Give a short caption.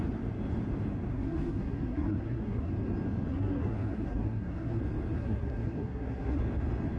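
Freight train of double-stack intermodal container well cars rolling past, its wheels running steadily over the rails.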